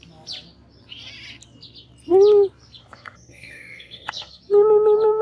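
A hungry kitten meowing twice, two short, even-pitched mews a couple of seconds apart, the second one longer. Birds chirp and twitter throughout in the background.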